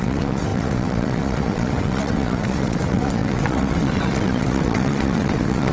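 Steady low roar of an Airbus A330's cabin on final approach, engine noise and airflow heard from a seat over the wing just before touchdown.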